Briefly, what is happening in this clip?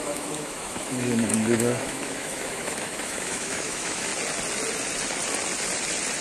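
Heavy rain falling steadily, heard from under an umbrella.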